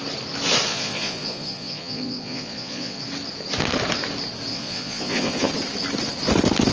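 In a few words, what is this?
bird wings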